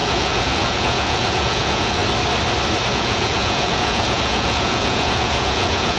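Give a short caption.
6LN-120 rice huller running steadily while it mills rice, its motor and milling rotor making a dense, even mechanical noise as the milled grain streams out of the outlet.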